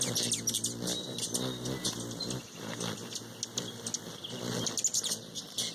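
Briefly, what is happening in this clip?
Hummingbirds' wings humming as they hover, a low buzz that swells and fades as birds come and go, with quick high chip calls and ticks in scattered flurries.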